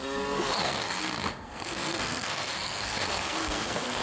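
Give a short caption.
Small handheld electric grass trimmer running while cutting grass, a continuous whir whose pitch swells and falls back again and again.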